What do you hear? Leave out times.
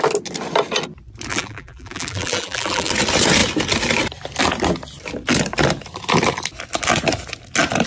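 Plastic food packaging crinkling and rustling as it is handled, among it a bag of apple slices and a multipack of plastic-wrapped string cheese, with sharp clicks and taps as plastic yogurt cups are set into a clear plastic fridge bin.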